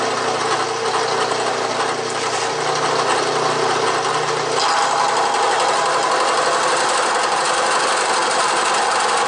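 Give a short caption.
Milling machine running a gear cutter through a gear blank held in a dividing head, cutting one of the last teeth.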